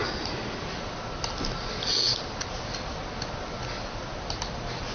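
A person's single short sniff about one and a half seconds in, over quiet room tone with a few faint mouse clicks.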